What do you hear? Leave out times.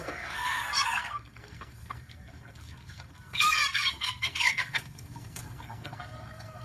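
Chickens clucking and calling, with a rooster crowing among three louder calls.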